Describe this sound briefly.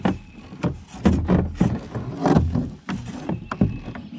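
Irregular knocks, bumps and rustles of handling in a kayak while a caught bass is held and worked in the angler's lap, the blows carrying through the hull.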